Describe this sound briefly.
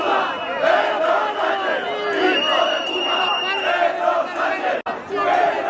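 Large crowd of protesters shouting together, many voices at once, with a few sudden breaks in the sound.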